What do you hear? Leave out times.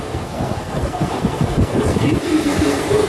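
Steady wind noise and rushing water heard from the open deck of a river sightseeing boat under way, with indistinct voices in the background.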